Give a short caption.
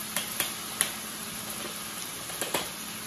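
Handheld manual can opener cutting around a small metal can, giving short, irregular clicks and crunches.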